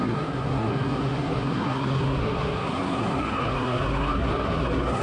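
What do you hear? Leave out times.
Washington Metro 7000-series subway train starting to pull out.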